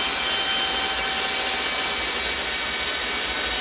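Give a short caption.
Nashua wood-burning furnace running with a steady rushing noise and a few thin, steady whines. Its automatic draft damper is opening back up to let more air to the fire.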